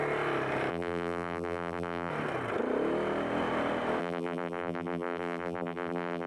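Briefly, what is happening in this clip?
KTM 690 Enduro R's single-cylinder four-stroke engine pulling through soft sand.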